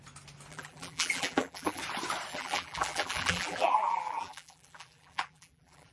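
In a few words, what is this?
person moving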